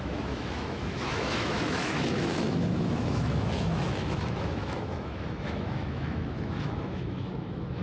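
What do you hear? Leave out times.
Military fighter jet taking off.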